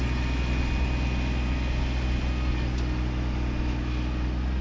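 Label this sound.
tractor engine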